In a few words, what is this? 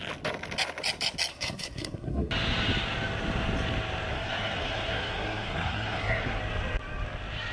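model airplane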